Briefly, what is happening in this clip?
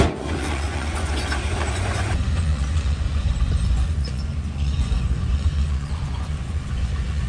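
Heavy diesel earthmoving engine running with a steady low drone.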